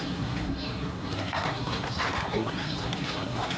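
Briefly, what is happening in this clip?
Seven-week-old sheepadoodle puppies playing: faint high squeaks early on.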